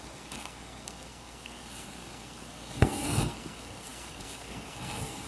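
Embroidery needle and cotton thread pulled through fabric stretched in a hoop. A sharp click about two and a half seconds in runs into a half-second rasp, with a few faint ticks before it and a softer rustle near the end.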